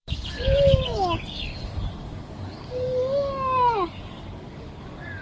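A cat meowing twice, each a long meow that rises and then falls in pitch. Faint short bird chirps come near the end.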